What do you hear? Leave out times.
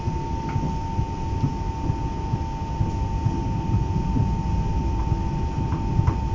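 TER regional train running, heard from inside the passenger cabin: a steady low rumble with a constant high hum and a few light clicks.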